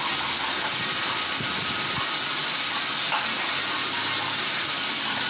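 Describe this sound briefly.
Steady hiss with a few light knocks of wooden chair parts being handled and fitted together.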